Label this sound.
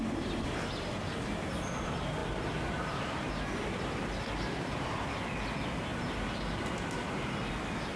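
bird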